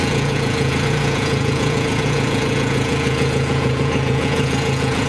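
Yamaha 90 HP four-stroke outboard engine idling steadily on a garden-hose water supply, with an even, regular pulse to its running.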